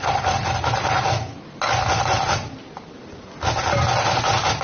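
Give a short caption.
Apple being grated on a metal hand grater into a glass bowl.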